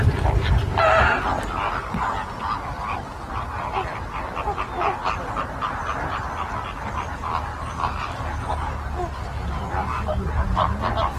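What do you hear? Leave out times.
A flock of greater flamingos calling: a continuous goose-like honking and gabbling of many short calls.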